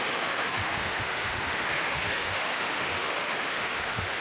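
Small sea waves breaking and surf washing over a sandy shore: a steady, even hiss.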